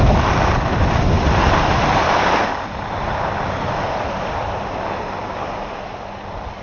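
Skis hissing over slushy snow with wind buffeting the microphone, a steady rushing noise that drops sharply about two and a half seconds in and then fades.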